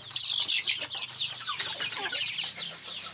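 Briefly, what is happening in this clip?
A flock of native chickens calling continuously, a dense run of many short high calls.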